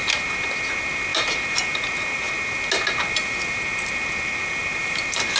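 Light metal clicks and taps from the spring clips of a Spire TME III cooler's mounting kit being pushed onto the threaded mounting bolts. The clicks come singly at first, then in a quick run near the end.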